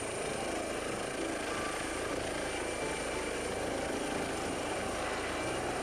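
Eurocopter EC135 air ambulance helicopter lifting off and climbing, its rotor and turbine running steadily with a thin high turbine whine over the rotor noise.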